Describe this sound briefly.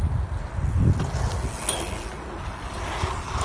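Mountain bike riding on packed dirt: tyres rolling over pump-track rollers, wind rumbling on the microphone, and several sharp knocks from the bike landing.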